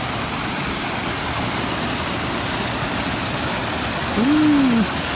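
Creek water rushing over rocks in a small cascade, a loud, steady hiss that swells up and fades away again as the spot is passed. About four and a half seconds in, a person gives a brief hum that rises and falls.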